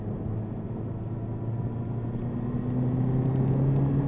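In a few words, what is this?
motorcycle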